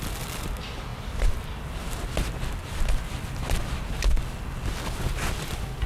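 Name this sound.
thumps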